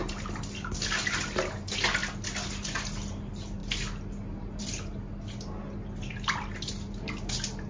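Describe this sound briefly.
Water splashing and dripping in a bathtub.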